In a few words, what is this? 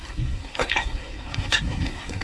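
hammer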